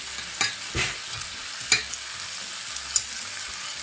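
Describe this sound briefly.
Beef steaks and onion sizzling steadily as they fry in a pan, with a few sharp clicks of a spatula against the pan.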